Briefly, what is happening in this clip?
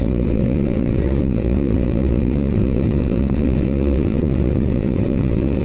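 Cabin noise of an Airbus A320-family jet taxiing on the ground: a steady low rumble of engines and rolling wheels.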